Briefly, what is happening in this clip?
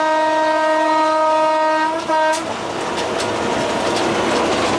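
Locomotive horn heard from inside the cab.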